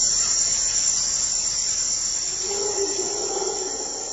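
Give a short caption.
Steady high-pitched chorus of crickets that fades out gradually.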